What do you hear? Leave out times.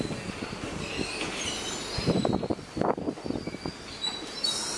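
London Underground 1973 Stock Piccadilly line train pulling into the platform and slowing to a stop.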